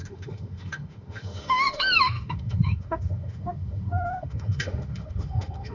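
Hens clucking while they peck feed from a black metal picnic-table feeder, with many short sharp taps of beaks in the feed tray. A louder pair of clucking calls comes about one and a half seconds in, with softer clucks later, over a low rumble.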